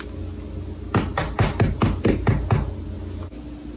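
A wax-coated mesh strainer rapped about eight times in quick succession against the rim of a bowl, knocking off the skimmed gunk from melted beeswax: a quick run of sharp knocks starting about a second in.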